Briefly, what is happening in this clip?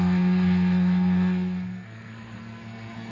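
Opel Adam Cup rally car's engine worked hard.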